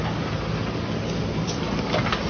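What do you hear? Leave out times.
JCB backhoe loader's diesel engine running steadily as it works, with a few short, light knocks scattered through.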